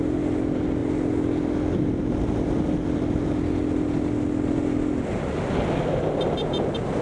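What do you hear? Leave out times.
Small single-cylinder motorcycle engine running steadily at cruising speed, with wind rushing over the helmet or handlebar microphone.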